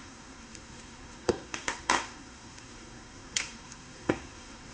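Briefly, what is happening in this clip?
Small metal clicks and clinks of a steel rod and hex key working against the metal housing of a Lindova XT tool during assembly.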